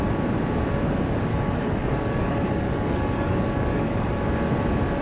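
Airflow rushing over the onboard camera of a Bixler RC foam plane in flight, with a faint steady whine from its electric motor and propeller.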